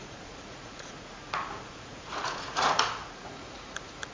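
Spent brass cartridge cases clicking against each other and a plastic tray as they are picked through and sorted by hand: scattered single clicks, with a short burst of rattling about two and a half seconds in.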